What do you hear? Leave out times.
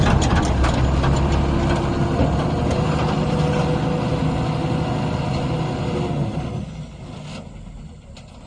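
Tata tipper truck's diesel engine pulling away under load over soft soil.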